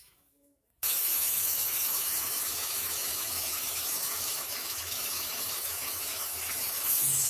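Water running hard into a baby's bathtub: a steady rushing splash that comes on suddenly about half a second in and stops at the end.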